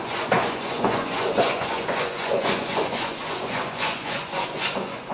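White chalk scraping hard across a blackboard in quick, forceful strokes, about two a second, stopping shortly before the end.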